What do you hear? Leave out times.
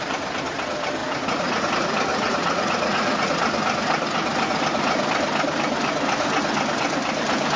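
Railway station ambience beside a standing narrow-gauge train: an engine running steadily under people's voices.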